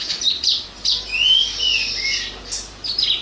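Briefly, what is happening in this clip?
Caged green leafbirds (cucak hijau) singing: rapid, varied chirps and whistles in long phrases.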